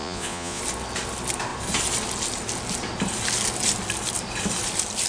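Hands kneading raw ground pork in a bowl, a faint, irregular squishing.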